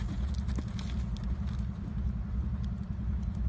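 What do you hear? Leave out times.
Hoofbeats of a Thoroughbred horse cantering and jumping on sand arena footing, under a steady low rumble.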